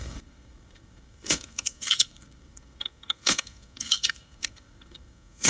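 Spring-loaded desoldering pump (solder sucker) firing as solder is sucked out of a capacitor hole in a circuit board. There are three sharp snaps about two seconds apart, with softer clicks between them.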